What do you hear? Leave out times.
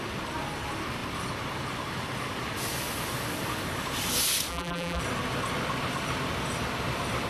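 CC 201 diesel-electric locomotive (GE U18C type) running past with a train of freight wagons.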